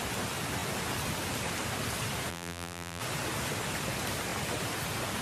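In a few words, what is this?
rain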